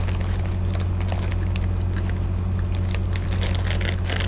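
Someone chewing a mouthful of soft apple fritter bread, a run of small irregular clicks, with the plastic bag around the loaf rustling as a piece is pulled off near the end. A steady low hum sits underneath.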